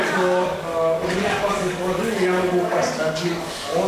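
Speech: a man talking steadily.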